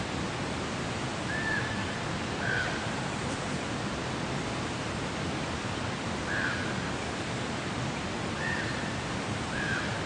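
Steady rushing background noise, with a bird giving short chirps five times, every second or few.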